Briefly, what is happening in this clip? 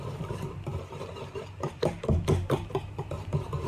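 Wire whisk beating egg into mashed banana in a bowl: a continuous scraping and slapping of the wires through the batter.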